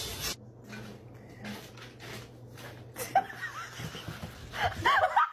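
A person laughing in the second half, with light clicks and taps before it.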